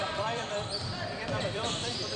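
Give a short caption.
Indoor basketball game: players' and spectators' voices echoing in a gym hall, with a basketball bouncing on the hardwood court.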